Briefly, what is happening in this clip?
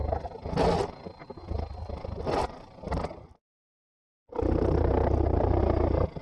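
Hammer and chisel scraping and chipping hardened spray sealer off a classic Mini's sheet-steel boot floor: a continuous rough scraping clatter with a few sharper knocks. It comes in two bursts that start and stop abruptly, with dead silence between them.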